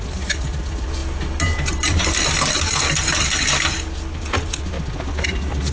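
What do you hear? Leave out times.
Metal transmission parts clinking and rattling as a part is turned and seated by hand inside a Jatco JF011E CVT case.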